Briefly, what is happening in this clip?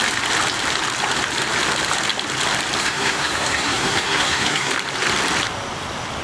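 Water from a fountain's falling jets splashing into its stone basin.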